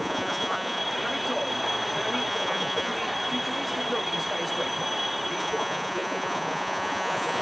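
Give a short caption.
Loud, steady city traffic and engine noise heard from the upper deck of a moving sightseeing bus, with a faint steady high whine running through it.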